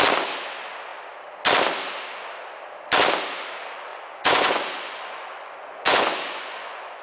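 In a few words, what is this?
rifle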